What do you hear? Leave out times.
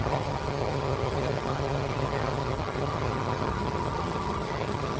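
Seibu 263F electric train running at a steady speed, heard from inside the car: a constant roar of wheels on rail with a steady motor and gear whine that holds its pitch.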